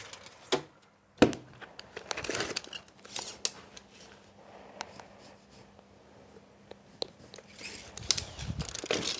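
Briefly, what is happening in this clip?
Rustling and crinkling as stone-wool (Rockwool) acoustic insulation slabs and their plastic wrapping are handled.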